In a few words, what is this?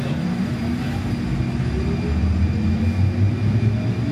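light rail train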